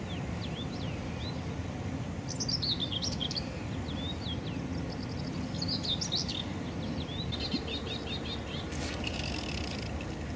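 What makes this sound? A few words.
bird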